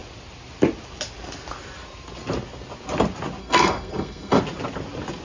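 Irregular hard plastic clicks and knocks as a loosened headlight assembly and its bracket are worked free of a car's front end, the loudest about half a second in and again around three and a half and four and a half seconds in.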